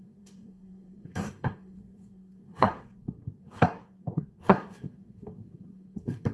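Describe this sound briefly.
A cleaver slicing peeled raw potatoes into long strips on a wooden cutting board.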